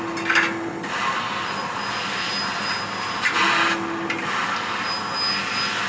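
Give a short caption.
1000 W fiber laser tube cutter working on 1 mm stainless steel square tube.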